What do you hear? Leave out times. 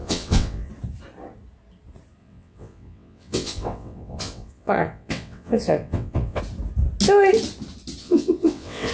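A dog romping on a fabric sofa.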